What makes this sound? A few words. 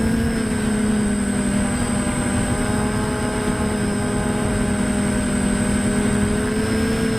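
quadcopter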